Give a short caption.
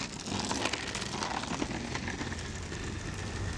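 A child's kick scooter rolling over a gravel path.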